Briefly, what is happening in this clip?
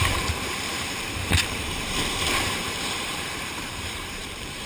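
River whitewater rushing around a kayak.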